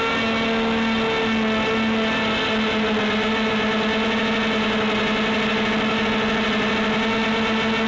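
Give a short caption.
Multicopter's electric motors and propellers whining steadily and loudly, picked up by the onboard camera.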